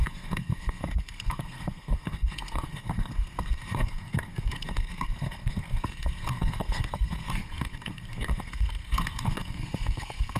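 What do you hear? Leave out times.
Mountain bike ridden fast over a bumpy dirt trail, heard from a camera strapped to the rider: constant irregular clattering and knocking of the bike over bumps, with wind rumble on the microphone.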